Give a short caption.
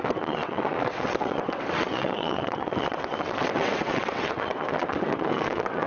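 New Year's Eve fireworks and firecrackers going off all around in an unbroken din, many bangs near and far overlapping with no pause.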